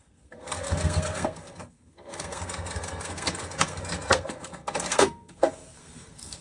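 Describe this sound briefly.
Domestic sewing machine top-stitching through layers of quilt cotton and waterproof canvas.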